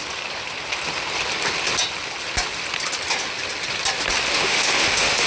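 Hailstorm: a steady hiss of hail on pavement, with irregular sharp clacks of large hailstones pounding on metal steps.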